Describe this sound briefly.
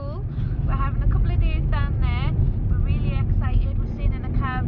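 A woman talking over the steady low road and engine rumble inside the cab of a moving converted work van.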